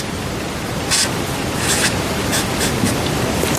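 Felt-tip colour marker (edding) drawing on paper: a series of short scratchy strokes, several in quick succession near the start, then single strokes spread out as lines and letters are drawn.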